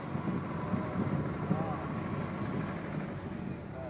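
Model T Ford running along a street, heard from inside the open car: a steady engine and road rumble.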